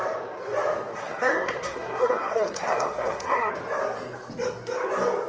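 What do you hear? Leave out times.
Many shelter dogs barking, yipping and whining over one another in a continuous, echoing din.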